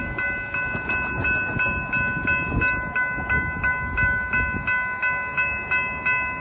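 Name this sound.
crossing bell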